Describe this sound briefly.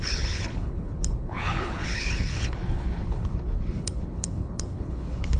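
Spinning reel being cranked, its gears clicking with scattered sharp ticks and three short raspy stretches, over a steady low rumble.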